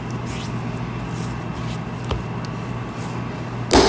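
Frybread dough kneaded by hand on a floured countertop: faint handling sounds, then one loud thump near the end as the dough is pushed down onto the counter.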